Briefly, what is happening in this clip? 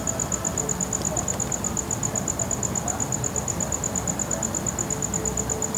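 A cricket calling.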